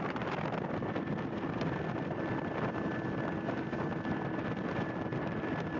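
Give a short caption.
A boat's outboard motor running at a steady speed under way, with wind buffeting the microphone and water rushing along the hull.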